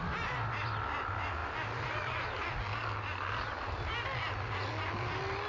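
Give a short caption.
Seabird nesting colony calling: many short cries overlapping throughout, over a low rumble.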